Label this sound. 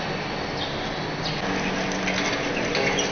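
city ambience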